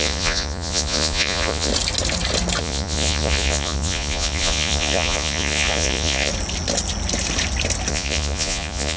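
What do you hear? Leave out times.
Water at a pond's surface: small irregular clicks, drips and splashes, the sound of a carp sucking in floating feed pellets, over a low steady rumble.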